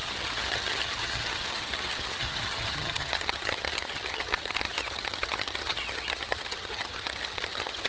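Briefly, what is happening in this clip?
Steady rain falling, a constant hiss of many fine drop hits.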